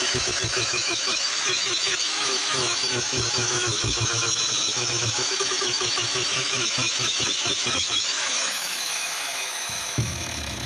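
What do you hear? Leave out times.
Battery angle grinder fitted with an Arbortech TurboPlane carving disc cutting into a eucalyptus log: a loud, rough cutting noise with the motor's whine wavering under load.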